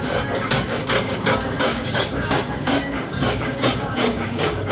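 Scissors cutting through printed cotton fabric laid on a table: quick repeated snips, about three or four a second.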